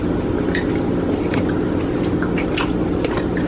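Chewing of a gummy vitamin, with a few small mouth clicks scattered through, over a steady low hum.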